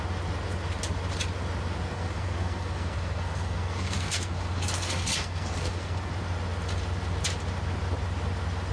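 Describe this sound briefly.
Drilling rig floor machinery.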